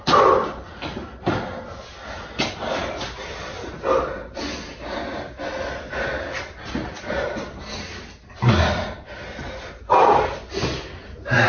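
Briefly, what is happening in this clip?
Hard, breathy exhales and gasps from a man working through burpees and squats.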